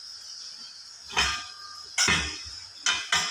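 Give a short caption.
Steel tyre-lever bars striking and prying against the steel rim of a tubeless lorry wheel, its bead already broken, as the tyre is worked off: a string of irregular sharp metallic clanks with a brief ring, over a steady high background hiss.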